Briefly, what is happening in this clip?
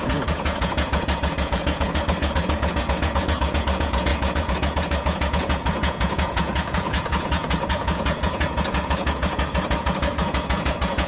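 Miniature steam traction engine moving off under steam, its exhaust beating in a quick, even rhythm.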